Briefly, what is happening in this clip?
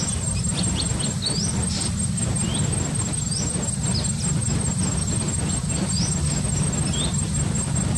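Steady, rapidly pulsing high-pitched insect trill, with short rising chirps from perched bee-eaters calling again and again.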